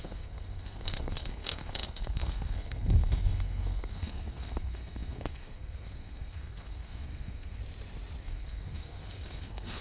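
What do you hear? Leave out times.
Footsteps crunching through snow, irregular.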